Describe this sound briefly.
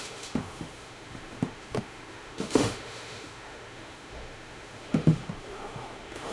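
Sealed trading-card boxes handled on a table: a scattering of light knocks and taps as they are set down and moved.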